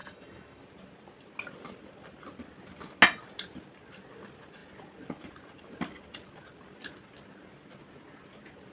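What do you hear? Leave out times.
A person eating rice and curry by hand: quiet chewing and mouth sounds with scattered short clicks and clinks at the plate.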